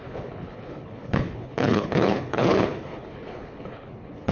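Aerial firework shells bursting. There is a sharp bang about one and a half seconds in, followed by three rougher bursts of noise over the next second or so, and another sharp bang near the end.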